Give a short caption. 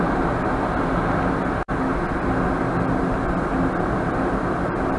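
Car cabin road and engine noise picked up by a windscreen dash cam's microphone: a steady rumble and hum while driving.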